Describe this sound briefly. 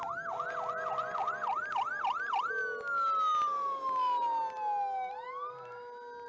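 Ambulance siren heard from inside a car.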